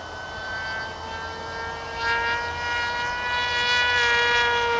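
Brushless electric motor and propeller of a flying wing, a SunnySky motor, whining faintly and steadily in flight as heard from the onboard camera; the pitch sags slightly near the end. The motor is failing: the owner found it burnt out after it lost power.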